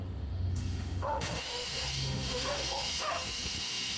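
Aluminium TIG welding arc striking about one and a half seconds in, then a steady buzzing hiss as the arc burns on an aluminium engine crankcase around a stuck broken bolt, with filler rod fed in by hand. Short bark-like sounds come over it a few times.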